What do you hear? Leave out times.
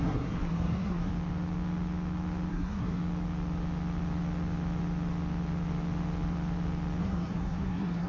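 Quicksilver Sport 2S ultralight's engine and propeller running steadily.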